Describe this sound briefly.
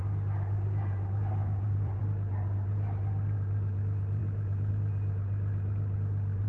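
A large engine running at a steady speed: a deep, unchanging hum that does not rise or fall.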